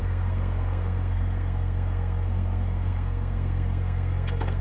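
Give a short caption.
Steady low drone of an engine idling close by, with scattered clanks and knocks as heavy truck batteries are worked loose and pulled from the battery box.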